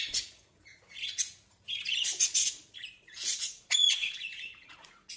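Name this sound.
budgie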